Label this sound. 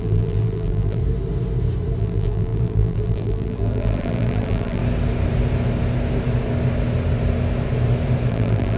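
machine hum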